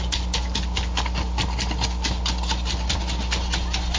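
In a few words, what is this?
mixing tool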